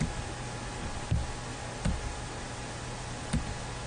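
Four faint, sharp clicks spread a second or so apart, each with a soft low thump, over a steady low hum.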